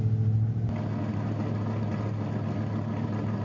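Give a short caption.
Off-road race truck engine running steadily, its sound shifting at a few points.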